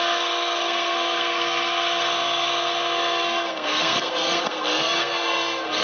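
BMW M5 E60's V10, breathing through an Agency Power exhaust, held at steady high revs during a smoky burnout, a constant wail for about four seconds. Then the revs rise and fall several times as the throttle is worked.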